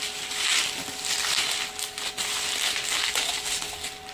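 Plastic bubble wrap crinkling and rustling in the hands as a ceramic mug is unwrapped, in irregular crackly bursts that die down near the end.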